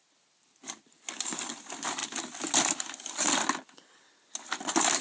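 Clattering and scraping of hard plastic and metal RC car parts being shifted about by hand in a plastic storage tub, in two bouts of rummaging.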